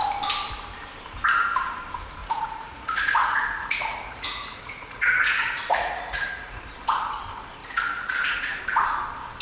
Madeira, Levada do Norte - cave
water dripping in a small mountain cave